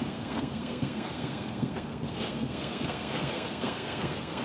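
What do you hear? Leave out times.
Hurricane-force wind in Hurricane Ian's southern eyewall, a loud, steady rush that swells in repeated gusts and buffets the microphone.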